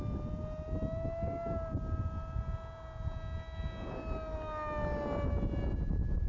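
Electric motor of a foam radio-controlled MiG-35B jet model whining steadily in flight, its pitch dipping slightly about four and a half seconds in, with gusty wind rumbling on the microphone.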